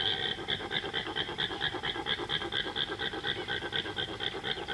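A wild animal's call: a short held note that breaks, about half a second in, into a fast, even run of pulses at about seven a second.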